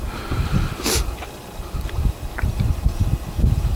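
A light breeze buffeting the microphone in uneven low gusts, with one short sharp noise about a second in.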